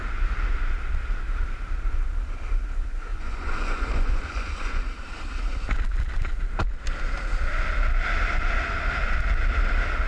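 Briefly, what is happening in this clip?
Wind buffeting a head-mounted GoPro's microphone while snowboarding downhill.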